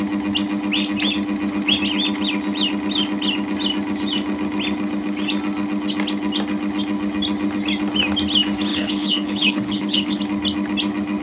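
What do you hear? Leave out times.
Chicks and a duckling peeping, a fast stream of short high chirps that thins out later on, over a steady low hum.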